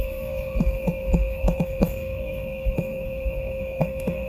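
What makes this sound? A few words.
electrical hum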